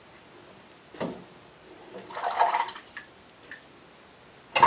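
Handling noises and water at a bathroom sink during a wet shave: a knock about a second in, a splash about halfway, a few small clicks, then a louder rush of water starting just before the end.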